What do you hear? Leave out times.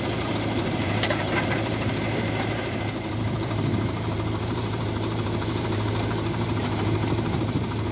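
Diesel engines of a JCB 3DX backhoe loader and farm tractors running steadily with a low, even hum, with a few faint clanks.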